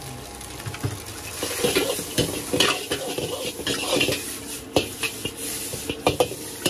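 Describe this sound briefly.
Steel ladle scraping and knocking against an iron kadai as rice is stir-fried, in three spells of quick strokes with quieter stretches between, over a low steady sizzle.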